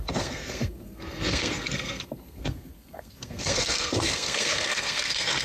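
Plastic bag and takeout packaging rustling and crinkling as they are handled, in irregular scrapes and small clicks that come thicker in the second half.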